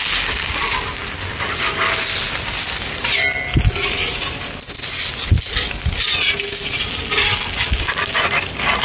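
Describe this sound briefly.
Pancake batter sizzling on a hot, large round griddle pan, with a spatula scraping under the pancake at intervals to loosen and turn it.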